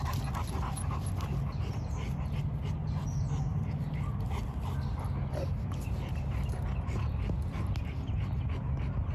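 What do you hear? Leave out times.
Boerboel dogs panting, with scattered short clicks and rustles over a steady low rumble.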